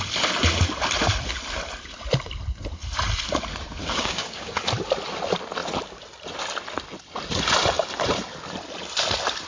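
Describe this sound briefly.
A golden retriever wading through slushy, half-melted pond ice, breaking thin ice and splashing in icy water. Irregular crunches, sloshes and knocks of ice chunks.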